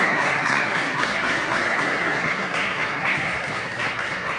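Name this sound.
crowd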